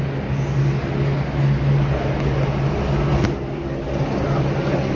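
Steady low hum over a constant background noise, with one sharp click about three and a half seconds in.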